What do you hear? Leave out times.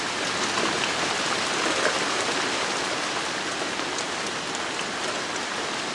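Rain falling steadily on leaves.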